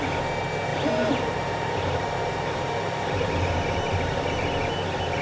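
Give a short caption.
Creality CR-10 3D printer running a print: steady whir of its cooling fans with a constant tone, and short whines that shift in pitch as the stepper motors move the print head.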